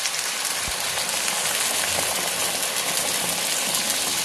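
Water poured in a steady stream into a hot frying pan of jujubes fried in mustard oil and melted sugar, splashing and sizzling as it hits the hot oil.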